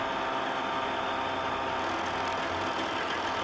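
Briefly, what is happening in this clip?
Vertical milling machine running with a steady motor-and-gear whine while its shell mill cuts a notch into a bearing-block casting.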